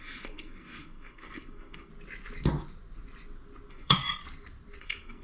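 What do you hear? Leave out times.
Someone eating rice from a bowl: quiet chewing with a metal fork scraping and clinking against the bowl, a few sharper clinks standing out.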